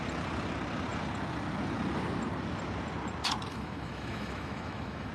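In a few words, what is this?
traffic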